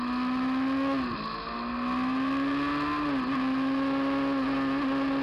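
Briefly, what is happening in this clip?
Honda CBR600F2's inline-four engine running hard at high revs, its note dropping sharply for a moment at several gear changes.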